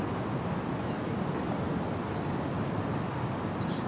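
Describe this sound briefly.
Outdoor ambience.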